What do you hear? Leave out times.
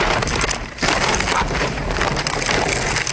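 A car crash heard from inside the car: loud, continuous noise with many knocks and clatter.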